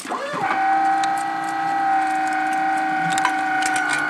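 Steady motor whine from the bale wagon's lifting mechanism, rising in pitch as it starts about half a second in and then running evenly. There is one sharp click near the middle.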